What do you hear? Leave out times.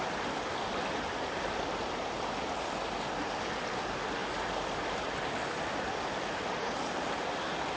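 Shallow alpine river rushing steadily over rocks and gravel.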